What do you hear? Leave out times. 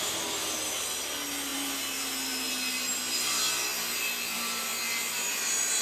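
Table saw running and ripping pallet-wood boards along the fence. A long cutting hiss sits over the motor's hum, and the hum's pitch sags under load and recovers.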